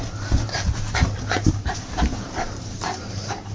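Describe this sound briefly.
Puppy playing tug of war with a braided rope tug toy: its breathing and small dog noises amid many short scuffs and knocks of rope, paws and hands on carpet, over a steady low hum.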